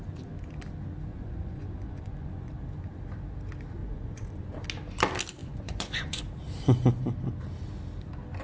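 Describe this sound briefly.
Light plastic clicks and taps from handling the opened Reon Pocket 2 housing as the circuit board, battery and heatsink are slid out.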